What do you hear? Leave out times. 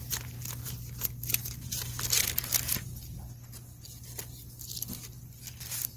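Thin Bible pages being leafed through.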